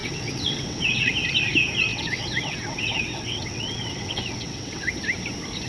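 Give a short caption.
Several wild birds chirping and calling.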